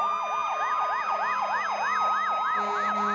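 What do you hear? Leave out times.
Several fire truck sirens sounding at once as the trucks pass: slow rising and falling wails overlap each other.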